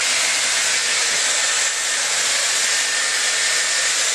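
A Dyson Airwrap hair styler runs steadily as it is drawn through damp hair with its brush drying attachment. It makes an even rush of blown air with a thin, high-pitched whine on top.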